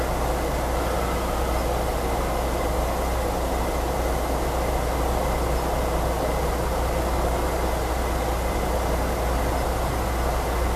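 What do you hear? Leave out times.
Steady background hiss with a constant low hum and a faint, thin high tone, unchanging throughout.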